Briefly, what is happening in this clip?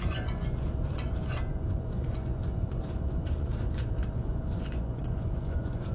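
Light clicks and clinks of a small spoke magnet and its screw being handled against the rear wheel's steel spokes.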